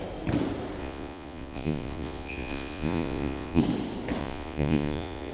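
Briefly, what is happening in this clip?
Futsal balls bouncing and being kicked on an indoor court, with irregular thuds, footfalls and a few brief shoe squeaks, in a large sports hall.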